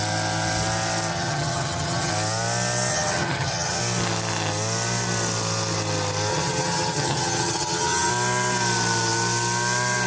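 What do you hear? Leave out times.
Backpack two-stroke petrol brush cutter running at high speed while cutting dry grass.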